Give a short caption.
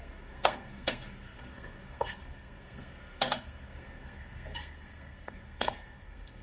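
Metal spoon clinking against a ceramic bowl at irregular intervals while tossing a pork salad.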